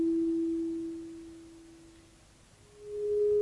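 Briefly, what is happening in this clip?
Solo clarinet holding one long, almost pure note that swells up out of silence, holds, and dies away.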